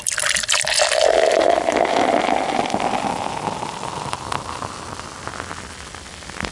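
Soda poured into a glass: sharp cracks at the start, then splashing liquid whose pitch rises as the glass fills, settling into fizzing with small pops that fades away. There is a small knock near the end.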